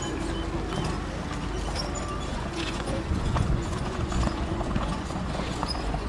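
Hoofbeats of a four-pony team trotting on arena sand, a busy irregular clip-clop of many feet, with voices in the background.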